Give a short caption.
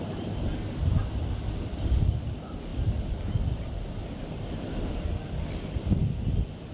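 Wind buffeting the microphone over a steady rush of water from a weir outflow.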